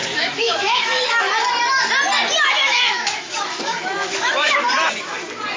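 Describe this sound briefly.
A crowd of children talking and calling out all at once, many voices overlapping.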